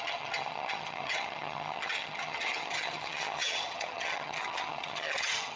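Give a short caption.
Hand tools working on motorcycle exhaust fittings: irregular metallic clicks and clinks, some in quick ratchet-like runs.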